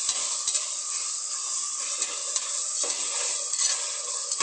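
Sliced onions and whole green chillies sizzling in hot oil in a pressure cooker pot, stirred with a spatula that scrapes lightly against the pot now and then. The onions are being sautéed towards golden brown.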